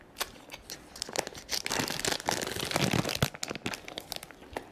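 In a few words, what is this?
plastic wrapper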